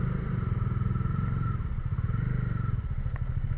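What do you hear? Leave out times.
Small motorcycle engines running at low speed as the bikes crawl over a rough dirt track, a steady pulsing rumble.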